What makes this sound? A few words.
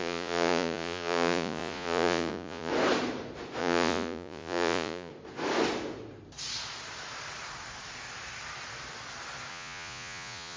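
rug brushing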